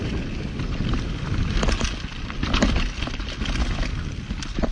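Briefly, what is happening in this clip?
A mountain bike ridden down a dirt trail: wind rumbling on the rider's camera microphone over the tyres and rattling bike, with a few sharp knocks from bumps.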